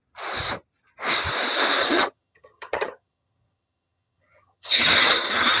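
Breath blown out hard in three puffs: a short one, then a long blow about a second in and another long one near the end, with a few small clicks between.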